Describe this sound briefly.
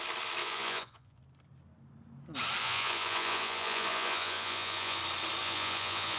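Milwaukee M12 Fuel Hatchet 6-inch cordless pruning saw running with its chain in a 3 to 4 inch branch, a steady high-pitched motor and chain whine.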